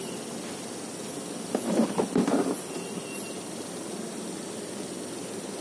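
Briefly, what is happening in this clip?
The opened LED TV's plastic housing being handled and shifted on a workbench: scattered knocks and clunks over a steady background hiss.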